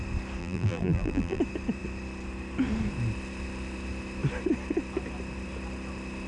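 A steady motor hum holding several fixed pitches, with short bursts of a person's voice over it about a half, two and a half and four and a half seconds in.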